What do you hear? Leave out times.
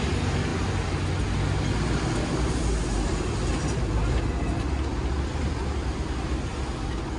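Hong Kong double-decker electric tram running, heard from on board: a steady low rumble of the car on its rails.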